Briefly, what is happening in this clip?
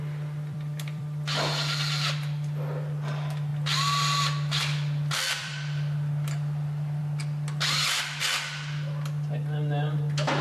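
Cordless power driver spinning bolts into the starter relay bracket in several short runs, one with a brief motor whine, over a steady low hum.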